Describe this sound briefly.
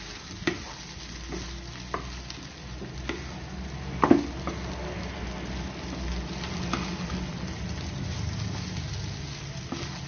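Rice-flour balls and crushed fried chicken sizzling in oil in a nonstick pan as a wooden spatula stirs them, with a few scattered knocks of the spatula against the pan.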